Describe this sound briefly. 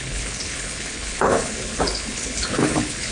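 Onion strips and sliced garlic frying in hot olive oil in a frying pan, a steady sizzle.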